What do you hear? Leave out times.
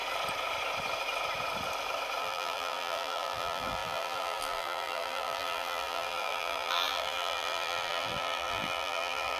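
Radio-controlled model construction machines running.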